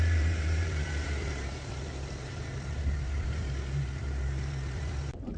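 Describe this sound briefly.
Outboard motor of a small fishing boat running at speed under way, a steady drone with a higher tone over it and water rushing past.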